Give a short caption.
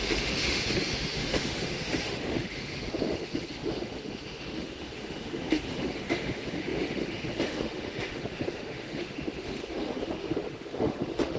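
TEP70 diesel locomotive passing close.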